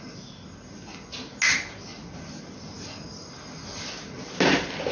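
Two sharp clicks or taps about three seconds apart against faint room tone, the second with a slightly fuller knock.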